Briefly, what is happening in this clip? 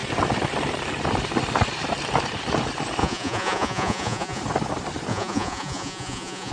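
Wind buffeting the microphone of a camera carried on a moving motorcycle, over the steady running of the motorcycle's engine.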